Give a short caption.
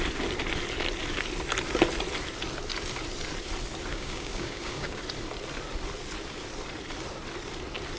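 Wind buffeting an action camera's microphone while a gravel bike is ridden fast, with tyres hissing on a wet road and grit ticking.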